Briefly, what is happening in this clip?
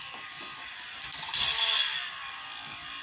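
K'nex ball machine lift running: small plastic clicks and clatters over a faint motor whir.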